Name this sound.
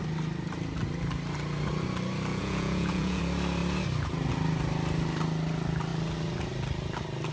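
vehicle engine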